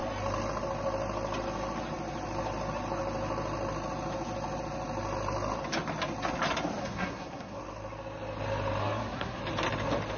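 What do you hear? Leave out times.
Diesel engines of a JCB backhoe loader and a Swaraj 744 FE tractor running steadily while the backhoe loads soil into the tractor's trolley.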